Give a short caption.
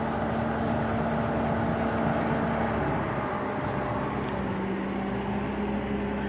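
Self-loading concrete mixer's engine and hydraulics running under load as its bucket scoops and lifts aggregate. The steady engine note shifts in pitch now and then.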